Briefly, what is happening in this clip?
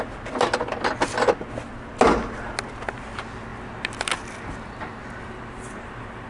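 Scattered clicks and knocks.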